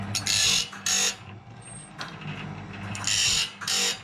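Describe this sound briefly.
Electric band-saw blade sharpener grinding a sawmill blade tooth by tooth.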